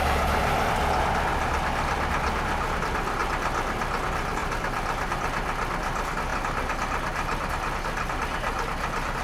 Poznan, Gorczyn, bus depot - bus idling and departing
throb of the bus engine, suspension hiss, trucks passing on the bridge above, sudden acceleration